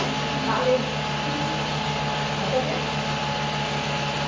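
Film projector running: a steady motor whir with a low hum and a thin high tone.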